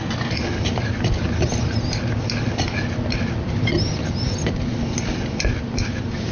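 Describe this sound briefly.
A stick stirring two-part silicone mold rubber in a container.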